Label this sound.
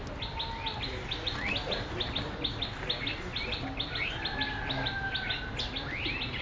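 bird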